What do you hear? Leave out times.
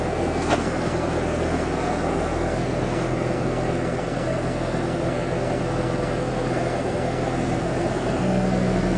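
JCB 3DX backhoe loader's Kirloskar diesel engine running steadily.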